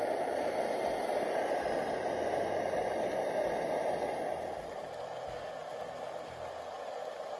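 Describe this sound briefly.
Liquid-fuel camp stove burning steadily under a pot of beef, a loud, even rushing sound.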